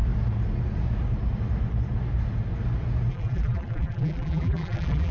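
Steady low rumble of road traffic with a heavy diesel truck close by, its engine drone strongest at the bottom, and a little more tyre and road hiss near the end.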